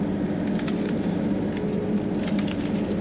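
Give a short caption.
ASV RT-50 compact track loader's diesel engine running steadily, heard close up, with scattered cracks and snaps of branches from the brush load it is carrying.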